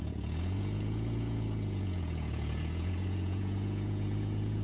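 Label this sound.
truck engine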